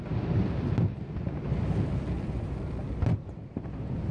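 Aerial firework shells bursting: two sharp booms, about a second in and again a little over two seconds later, over a steady low rumble.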